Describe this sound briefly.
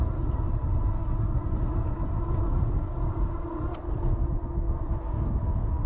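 Wind buffeting the handlebar-mounted microphone of a bicycle in motion, with a steady hum underneath that does not let up.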